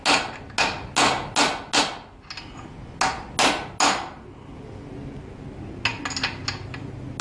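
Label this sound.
hammer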